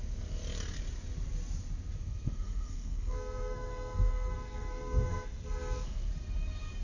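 A Hyundai car's horn sounding from inside the cabin, about halfway through: one honk of about two seconds, then a short second blast. Under it runs the steady low rumble of the moving car.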